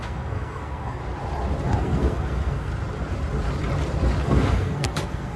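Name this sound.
passenger train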